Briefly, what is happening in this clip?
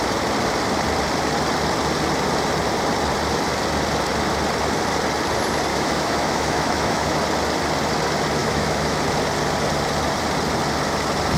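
Steady road-traffic noise at a level crossing, with vehicle engines running and a low, steady hum.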